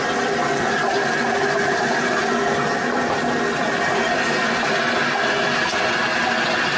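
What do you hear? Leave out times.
Toilet running: a steady rush of water with a faint high whistle over it.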